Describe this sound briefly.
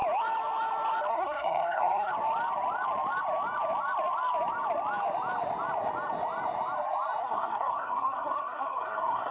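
Several police car sirens sounding at once, loud.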